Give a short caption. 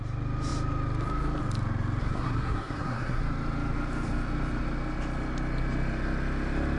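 Yamaha MT15's 155 cc single-cylinder engine running steadily while riding.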